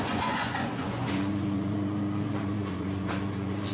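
Steady machine hum from a running kitchen appliance. A second, higher steady tone joins it about a second in, with a few light knocks and taps from handling on the counter.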